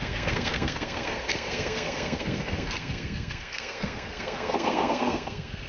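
Mountain bike riding down a rough trail: wind buffeting the camera microphone over the rumble of the tyres, with scattered clicks and rattles from the bike over the ground.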